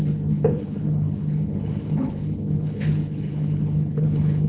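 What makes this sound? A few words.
hum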